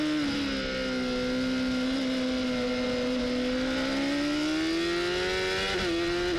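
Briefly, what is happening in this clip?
Honda CBR600RR inline-four engine at high revs. Its pitch rises and falls with throttle and gear changes.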